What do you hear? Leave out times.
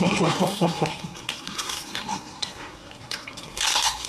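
Crisp, hollow puffed finger chips being bitten and chewed by several people at once: a run of quick, sharp crunches and cracks.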